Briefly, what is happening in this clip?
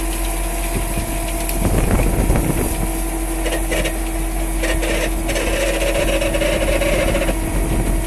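Small fishing boat's engine running steadily at sea, with a constant hum and wind buffeting the microphone.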